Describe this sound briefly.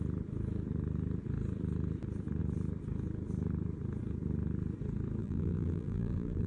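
Domestic cat purring contentedly right at the microphone.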